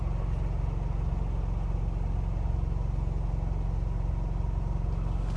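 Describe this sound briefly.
Car engine idling, a steady low hum heard from inside the cabin.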